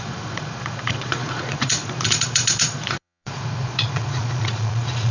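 Small metallic clicks and ticks of a nut driver turning a speaker binding post's nut tight, with a quick run of sharper clicks about one and a half seconds in. The sound cuts out briefly just past the middle.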